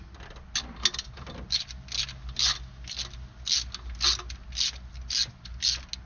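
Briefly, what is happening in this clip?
Hand ratchet with a socket loosening a throttle-body bolt.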